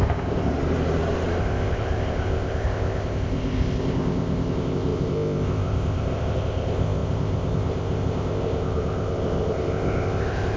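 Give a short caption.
Kawasaki Z1000SX (Ninja 1000) inline-four engine running steadily while riding.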